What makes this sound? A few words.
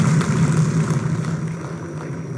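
audience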